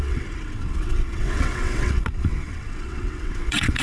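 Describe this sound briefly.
KTM enduro dirt bike engine, revving up and falling back again and again as the rider works the throttle and gears along the trail. It comes with rattling and clatter from the bike, and a few sharp knocks, about three of them.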